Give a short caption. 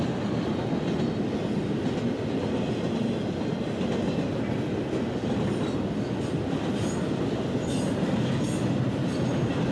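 Double-stack container train's loaded well cars rolling steadily past, a continuous rumble and rattle with scattered wheel clicks over the rail.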